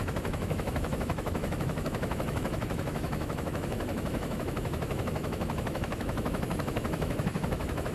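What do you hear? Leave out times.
Helicopter rotor and engine noise as heard in the cockpit.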